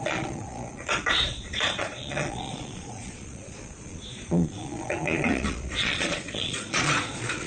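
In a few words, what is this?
glassware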